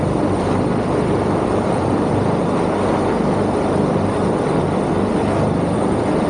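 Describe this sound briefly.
Steady, continuous drone of a helicopter's rotor and turbine engines.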